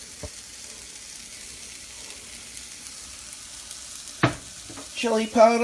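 Chicken and frozen chopped kale sizzling steadily in a hot frying pan, a light, even hiss. A sharp knock about four and a half seconds in, then a person's voice briefly near the end.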